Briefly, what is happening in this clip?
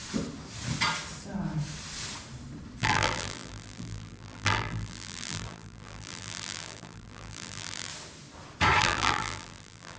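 Pitchfork working through straw bedding.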